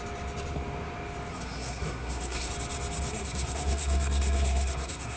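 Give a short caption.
Purple colored pencil shading on drawing paper: a continuous scratchy rubbing of the lead in back-and-forth strokes.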